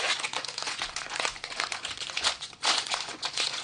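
Baseball cards being handled and flipped through by hand: a busy run of small papery clicks, slides and crinkles.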